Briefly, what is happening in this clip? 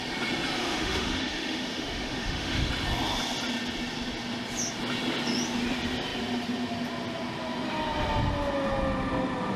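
Electric passenger train of SBB coaches rolling along the platform.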